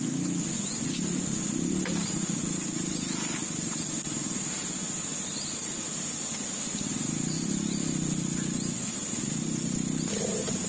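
Insects buzzing steadily at a high pitch, with a low rumble that comes and goes and a single sharp click about two seconds in.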